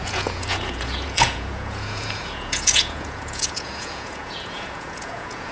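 Hands handling a raw carp on a wooden cutting board. It is mostly quiet, with one sharp knock a little under one and a half seconds in and a few softer clicks and taps about a second later.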